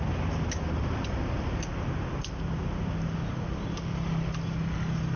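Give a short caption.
Machete chopping into moringa (malunggay) branches.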